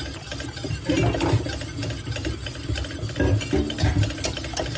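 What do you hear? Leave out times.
Wire whisk scraping and rattling quickly against the bottom and sides of a stainless steel pot, stirring milk, starch and sugar continuously as it cooks into a custard so it won't lump. Now and then the whisk knocks louder against the pot.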